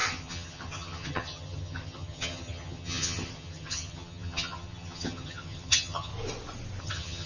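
Wet eating sounds of chewing and lip smacks: a string of irregular sharp clicks over a low steady hum.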